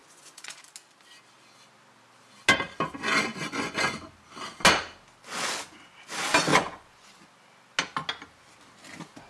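Rusty cast-iron book press parts handled on a wooden workbench: sharp metal clanks and knocks, with scraping as the heavy parts are dragged and shifted across the bench boards.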